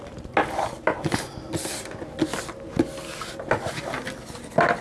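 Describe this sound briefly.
Cards being handled on a tabletop: scattered light taps and clicks.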